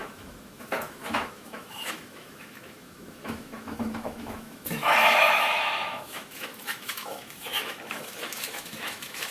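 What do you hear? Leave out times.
Frozen sports-drink ice balls being chewed and crunched in the mouth, with irregular crisp crunches.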